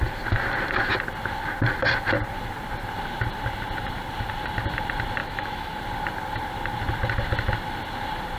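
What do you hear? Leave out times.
Wheeled dryland training rig rolling over a dirt forest road behind a team of four sled dogs.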